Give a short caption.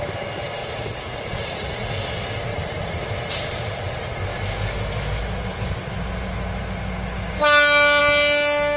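ALCO RSD-16 diesel locomotive running.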